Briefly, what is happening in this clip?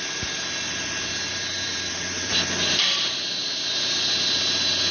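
Horizontal 1-litre lab bead mill running steadily.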